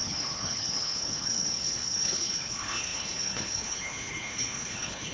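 An insect singing one steady, high-pitched note, with no breaks.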